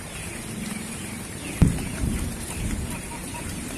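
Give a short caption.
Steady rain falling on garden foliage, a constant hiss with many small drop ticks.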